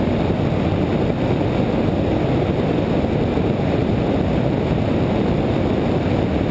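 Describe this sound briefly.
Car driving along at steady speed, heard from a camera mounted outside on the hood: a steady rush of wind over the microphone mixed with road and engine noise.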